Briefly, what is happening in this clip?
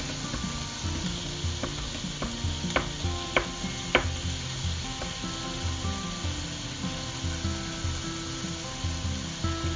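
Pork heart sizzling in a frying pan, a steady frying hiss, with a few sharp knocks scattered through it.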